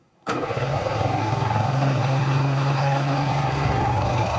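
Electric starter cranking a Yamaha Phazer II's two-stroke twin snowmobile engine, a steady rhythmic turning-over with a starter whine that rises briefly as it spins up about half a second in. This is a test of the starter after it was taken apart, and the engine turns over without catching.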